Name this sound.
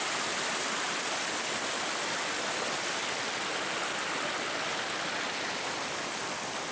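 stream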